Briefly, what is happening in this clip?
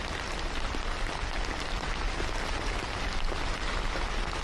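Steady rain falling, with many scattered single drops ticking on surfaces near the microphone.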